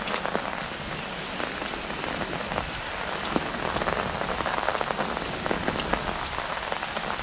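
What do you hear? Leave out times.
Steady rain falling on an umbrella held overhead.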